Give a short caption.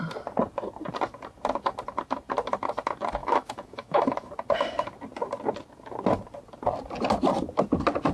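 Hands working plastic wiring plugs loose behind a Citroën DS instrument panel: irregular light clicks, scrapes and rustles of plastic and wiring being handled.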